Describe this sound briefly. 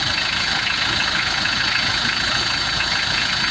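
Mitsubishi 4D56 2.5-litre four-cylinder diesel engine idling steadily, heard from the open engine bay.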